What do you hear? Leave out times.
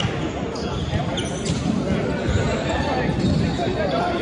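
Volleyball played in a large hall: players' voices and chatter echo, broken by several sharp thuds of the ball being struck and bouncing on the wooden court.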